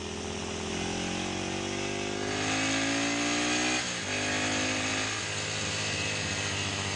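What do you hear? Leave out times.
Classic racing motorcycle engine accelerating hard through the gears.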